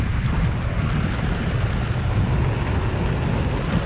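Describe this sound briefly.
Wind buffeting the microphone: a loud, steady rush with a deep low rumble that swells and eases in gusts.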